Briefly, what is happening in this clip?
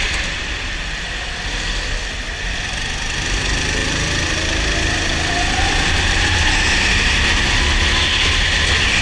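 Onboard sound of a rental go-kart's engine at racing speed, its pitch rising and falling again and again as the driver accelerates and lifts around the lap, over a steady low rumble.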